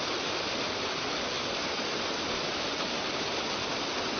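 A sewer-plant spillway's outflow pouring into a creek pool: a steady rush of churning white water.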